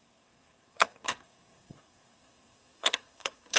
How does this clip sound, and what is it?
Sound effects > Vehicles
Pushing the gear selection fork to various positions on a gearbox (outside of the vehicle). Recorded with my phone.